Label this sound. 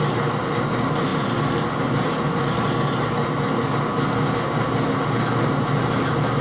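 dough roller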